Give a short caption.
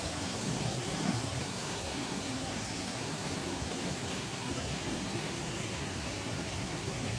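Kaveri river water rushing and churning through foaming whitewater, a steady loud rush with no breaks.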